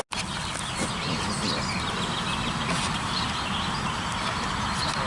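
Steady outdoor background noise with a few faint bird chirps, broken by a brief complete dropout in the audio just after the start.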